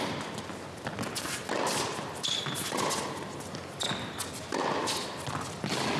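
Tennis rally on an indoor hard court: racket strings hitting the ball about once a second, each hit echoing through the arena, with short high squeaks of tennis shoes on the court between the shots.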